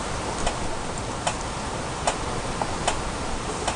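Regular sharp ticks, one a little under every second, over a loud, steady hiss.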